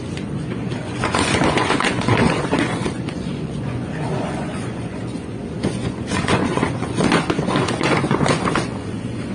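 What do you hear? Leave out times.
Crinkling and rustling of plastic and paper as grated cheese is sprinkled and pressed onto bread dough with a disposable plastic-gloved hand.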